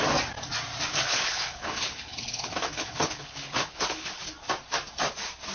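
Plastic wrapping crinkling and rustling as it is handled and pulled at on a rolled carpet, with a run of sharp crackles from about halfway through.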